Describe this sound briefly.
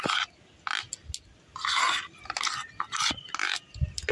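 Spoon scraping thick cream out of a plastic bowl into a steel mixer jar: a series of short, uneven scrapes.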